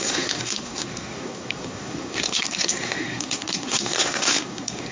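Foil booster-pack wrapper of a Pokémon trading card pack crinkling as it is handled and crumpled: a few crackles at first, a quieter spell, then a denser run of crinkling from about halfway until shortly before the end.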